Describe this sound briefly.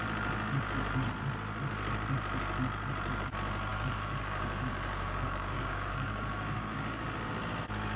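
Tractor engine running steadily as the tractor drives along, heard from the driver's seat close to its upright exhaust stack.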